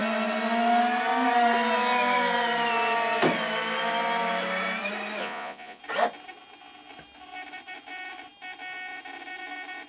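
Retract units of a large-scale RC model Fiat G-91 jet whining as the main and nose landing gear extend. The motor whine holds several tones that slowly slide in pitch and stops about five seconds in. A couple of sharp clicks follow.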